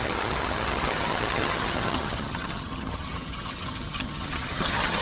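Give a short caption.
Wind rushing over the microphone of a camera on a moving bicycle, with tyres rolling on a gravel road.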